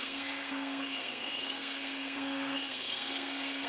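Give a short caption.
Ryobi 10-inch benchtop surface planer running and planing a walnut strip.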